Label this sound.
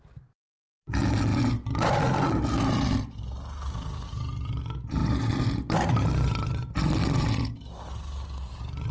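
roar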